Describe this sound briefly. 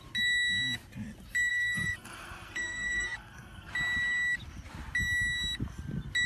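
A car's interior warning buzzer beeping in a steady rhythm.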